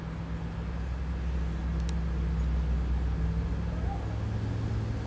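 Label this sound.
ambient noise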